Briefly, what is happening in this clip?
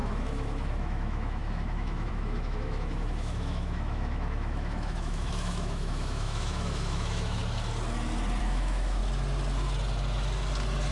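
MTZ-82 Belarus tractor's four-cylinder diesel engine running steadily, heard from inside the cab.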